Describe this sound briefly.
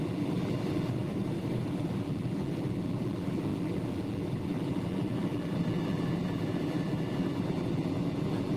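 Steady cabin noise inside a Boeing 757 airliner on descent: the low rumble of the engines and the airflow.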